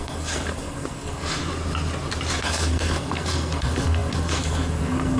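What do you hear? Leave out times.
A person chewing a mouthful of soft pie filling and mash, with small wet mouth noises and scattered short clicks.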